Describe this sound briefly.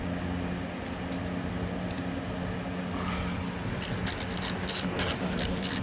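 Socket ratchet clicking in two short runs.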